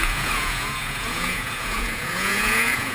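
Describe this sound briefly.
Lynx snowmobile engine running at speed, its pitch rising and falling with the throttle, over loud wind and track noise.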